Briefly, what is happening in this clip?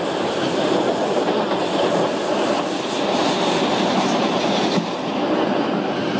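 New York City subway 4 express train running at speed, heard from inside the car: a steady rumble with the clatter of wheels over the rail joints.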